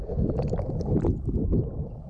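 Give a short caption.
Muffled, low rumble of moving water heard underwater in a swimming pool, with bubbling and gurgling as a swimmer moves and breathes out under water.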